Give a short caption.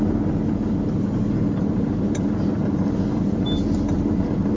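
Car engine running steadily at low speed, a constant low hum with a few faint clicks and ticks over it.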